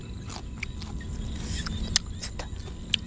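Rice-field ambience after rain: a low steady rumble under scattered short, sharp clicks and chirps, small paddy frogs (khiat) calling.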